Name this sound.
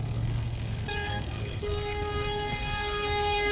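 vehicle horn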